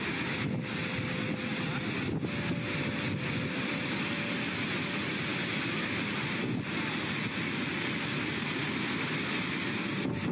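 Loud, steady rushing roar of a landslide torrent of water and mud pouring down a slope.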